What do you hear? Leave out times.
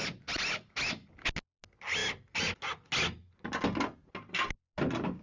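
Hand-tool work on a shelving system being mounted.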